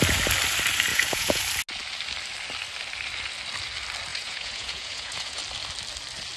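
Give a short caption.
Steak and vegetables sizzling in a frying pan, a steady frying hiss.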